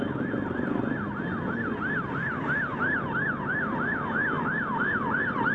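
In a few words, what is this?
siren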